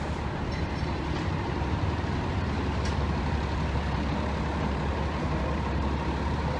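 A fire engine's diesel engine running steadily, a constant low rumble with a faint steady whine over it.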